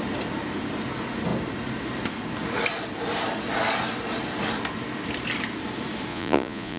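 Washing machine running steadily on its pre-wash cycle, with a few soft swishes partway through and two sharp knocks near the end.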